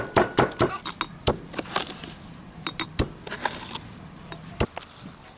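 Stone pestle pounding chillies and garlic in a heavy stone mortar: quick, regular strikes about four to five a second that break off after about a second and a half into scattered single knocks. Twice in between comes a short hiss as granules are poured into the mortar.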